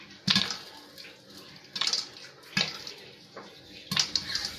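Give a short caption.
Popcorn kernels popping in a lidded pot.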